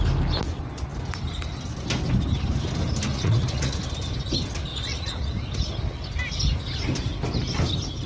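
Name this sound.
vehicle engine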